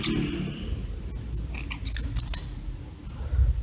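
Scissors clicking and snipping as the crochet yarn is cut at the end of the work. The sharpest click comes about a quarter second in, and a few lighter clicks follow about two seconds in.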